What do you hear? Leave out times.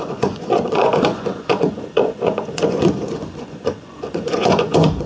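Honda GX160 recoil starter spring being coiled by hand into its pulley: faint, irregular light clicks and scraping as the spring is twirled in.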